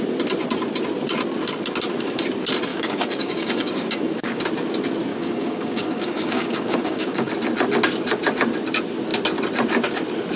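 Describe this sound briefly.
9/16 socket ratchet clicking in quick runs with short pauses as it loosens the exhaust manifold nuts on a Jeep's 2.5L four-cylinder, over a faint steady hum.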